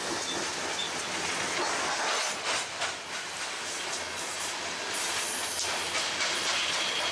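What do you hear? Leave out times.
A long train of rapid-discharge hopper cars rolling past close by, with steady wheel-on-rail noise.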